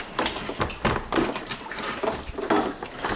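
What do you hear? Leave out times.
Radiator and fan assembly knocking as it is worked loose and lifted out.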